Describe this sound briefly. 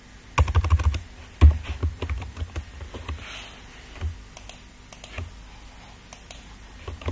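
Computer keyboard typing in several short bursts of keystrokes, with a few single clicks between the bursts.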